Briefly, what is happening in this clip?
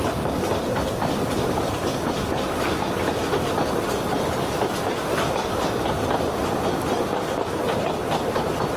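Narrow-gauge steam railway train running along the track: a steady rumble with fine, continuous wheel clatter.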